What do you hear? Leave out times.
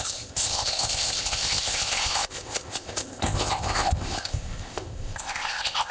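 A wire whisk clinks and scrapes rapidly against a glass bowl while beating egg yolks.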